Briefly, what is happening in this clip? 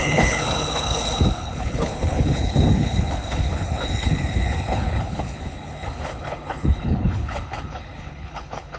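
A Greater Anglia Class 755 bi-mode train pulls away under diesel power as its carriages pass close by, running with a low rumble and a steady engine note, and thin high whines from the wheels and running gear.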